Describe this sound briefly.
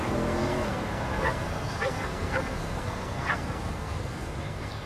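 Recorded city ambience.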